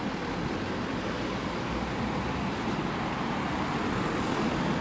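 Steady traffic noise of cars driving past on a multi-lane city street, engines and tyres on the road.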